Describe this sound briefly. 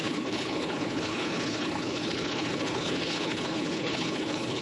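EMD 567-series two-stroke diesel locomotive engine running steadily, heard from the locomotive's roof.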